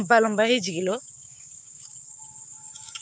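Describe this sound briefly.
Insects give a steady, high-pitched drone throughout.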